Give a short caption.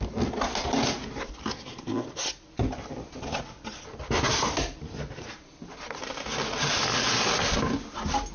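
A cardboard helmet box being opened by hand: flaps and inner cardboard inserts bent back and pulled out, with scraping, rustling and a string of sharp knocks.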